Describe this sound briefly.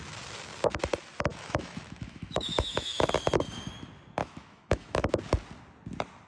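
Aerial fireworks going off in quick succession: many sharp bangs and crackles.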